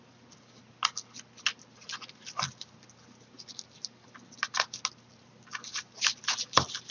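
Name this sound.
paper handling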